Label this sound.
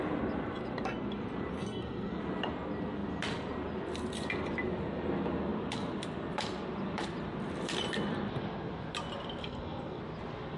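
hatchet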